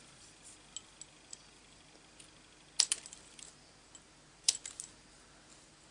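Small scissors snipping apart die-cut cardstock leaves: a few light, sharp clicks spaced irregularly, the two loudest about two and a half and four and a half seconds in.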